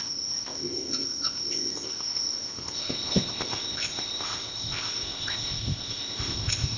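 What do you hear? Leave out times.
Infant long-tailed macaque screaming.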